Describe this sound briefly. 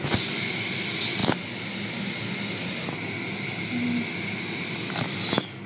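Automatic car wash heard from inside the car: steady noise of the wash machinery and water spray.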